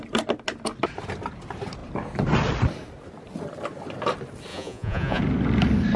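Quick metallic clinks as a hand works a stainless clip on the boat's stern, then a few knocks; about five seconds in, a steady low hum starts: a Suzuki outboard motor idling on the inflatable dinghy.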